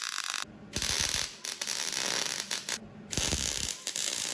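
MIG welder's arc crackling as it welds two steel beams together, in short runs with brief breaks about two-thirds of a second in and again around three seconds.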